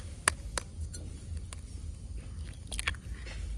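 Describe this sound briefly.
Close handling noise: three sharp clicks in quick succession.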